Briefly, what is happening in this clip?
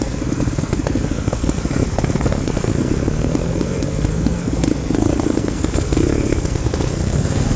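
Trials motorcycle engine running at low revs.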